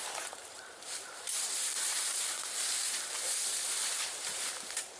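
Footsteps shuffling and crunching through dry fallen leaves, an uneven rustle with a sharp crack about one and a half seconds in.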